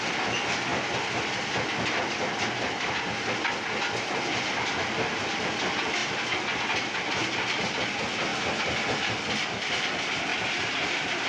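Rock-crushing plant running: crushers, conveyors and screens give a loud, steady, dense rattle and grind as stone is broken into sand, over a low machine hum.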